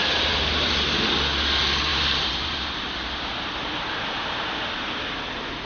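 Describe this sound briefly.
Street traffic.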